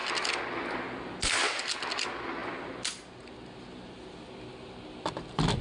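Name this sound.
rifle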